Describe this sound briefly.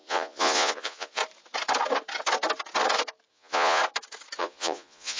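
Hand tools working the edge of a sheet-steel 1932 Ford firewall as its outer band is taken off: irregular metallic scraping and tapping in quick runs.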